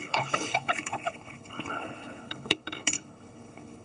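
A few sharp small clicks from fine fly-tying scissors being handled at the vise, the loudest two close together about three seconds in.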